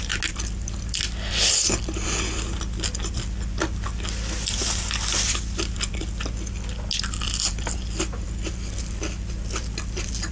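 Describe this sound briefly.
Close-up mukbang eating of a crispy fried chicken drumstick: bites and chewing, with irregular crunches of the fried coating. A steady low hum runs underneath.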